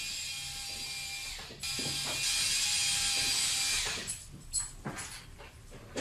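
Cordless drill-driver running, driving screws through plasterboard into the ceiling battens: a steady whine for about two seconds, then a second, louder run of about two seconds. After that come a few scattered clicks and knocks.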